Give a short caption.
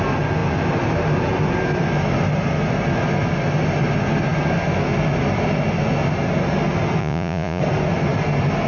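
CNC router spindle and cutter milling grooves into an MDF panel: a loud, steady machining noise over a constant low hum.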